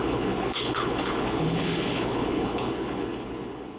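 Two light clicks of hands handling a Pocket Wizard radio trigger and its flash sync cord, about three-quarters of a second and a second in, then a soft hiss, over a steady low room hum that fades out near the end.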